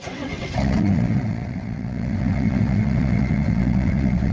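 6.5L turbo diesel V8 truck engine running, heard at the exhaust. It comes up about a second in, then settles into a steady, evenly pulsing idle.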